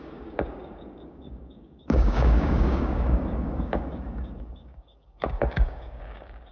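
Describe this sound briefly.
Fireworks display with aerial shells bursting: sharp bangs with long rumbling echoes.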